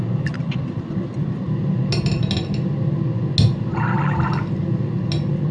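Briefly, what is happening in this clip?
A PT-1 primus stove's fuel tank and a metal rod clinking against a glass bowl of water a few times, with two short stretches of water sloshing as the tank is moved, over a steady low hum.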